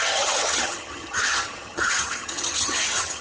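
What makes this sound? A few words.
grout float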